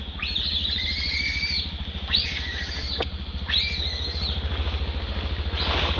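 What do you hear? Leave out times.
Infant macaque calling in distress, as a baby separated from its mother does. It gives a few short, soft, arched coos.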